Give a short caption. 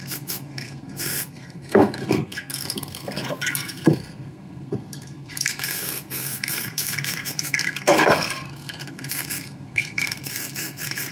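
Aerosol spray paint can hissing in long and short bursts as paint is sprayed, with about four sharp knocks of cans or tools being handled on a wooden table.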